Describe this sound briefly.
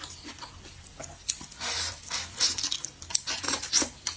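Wooden chopsticks clicking and scraping against a ceramic bowl while picking up the last of the food, many short irregular clicks, with chewing.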